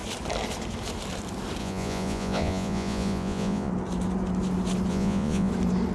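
Nylon tent carry bag being handled: fabric rustling, with two sharp knocks about a second and two and a half seconds in, over a steady low hum.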